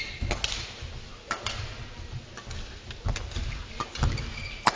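Badminton rally on an indoor court: sharp racket strikes on the shuttlecock, several about a second apart, the sharpest just before the end, with players' footsteps thudding and shoes squeaking on the court floor.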